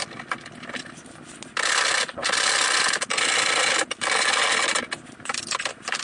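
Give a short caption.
Scattered clicks, taps and rubbing of plastic trim and fasteners being handled and pushed back into place in a vehicle's wheel well.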